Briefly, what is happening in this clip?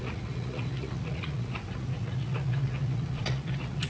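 Close-up mouth sounds of eating jackfruit: irregular small wet clicks and smacks.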